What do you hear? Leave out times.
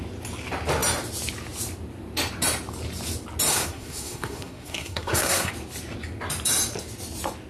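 Eating at close range: irregular short clicks and taps of food being picked off a paper plate with the fingers and chewed.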